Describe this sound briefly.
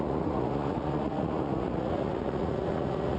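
Electric motor and propeller of an FPV flying wing heard from the onboard camera, a steady droning whine whose pitch rises and falls with the throttle, over wind rush on the airframe.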